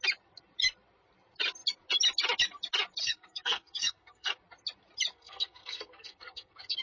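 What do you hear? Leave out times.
Peregrine falcons calling excitedly during a food pass from male to female: a few spaced, sharp calls.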